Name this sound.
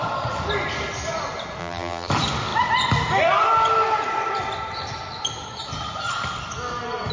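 volleyball game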